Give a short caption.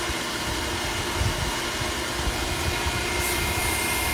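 Hydraulic exhaust pipe bender running while it bends a length of exhaust tubing.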